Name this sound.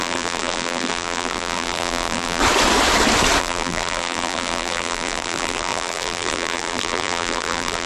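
stream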